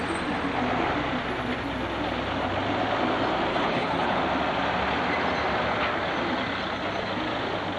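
Engine of a loaded log truck running steadily as the truck drives slowly past, with a continuous rumble and no clear changes in speed.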